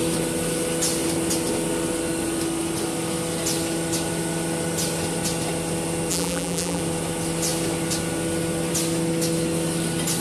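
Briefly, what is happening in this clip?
Automatic facial tissue box packing line running: a steady machine hum with frequent short, sharp clicks from the packing mechanism and conveyors.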